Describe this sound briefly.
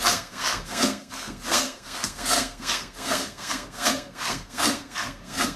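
A hand saw cutting through a wooden log in a steady, even rhythm of back-and-forth strokes.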